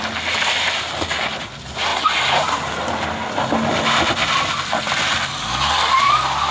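A vehicle's engine running under load on a steep climb, with steady tyre noise over loose gravel and broken road surface.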